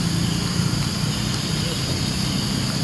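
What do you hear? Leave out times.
Steady high-pitched insect chorus, several even tones held throughout, over a low steady outdoor rumble.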